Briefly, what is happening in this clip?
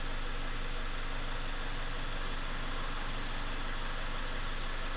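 Mazda3's four-cylinder engine idling steadily after an oil change.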